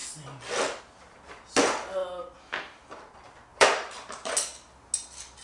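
A plastic tool case being unlatched and opened and the metal strut spring compressor tool inside it handled: a few sharp clunks and knocks with scraping between them, the loudest about four seconds in.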